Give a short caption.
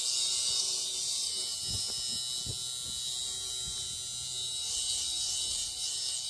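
Ardesto LSH-Y1 electric fabric shaver running with a steady high whir as its spinning blades are moved over knit fabric, shaving off pills.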